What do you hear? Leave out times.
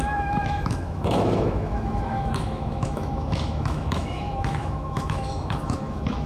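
Basketballs bouncing on an outdoor hard court: a frequent patter of dribbles and bounces, with a few louder thuds as shots hit the rim, over a steady low rumble.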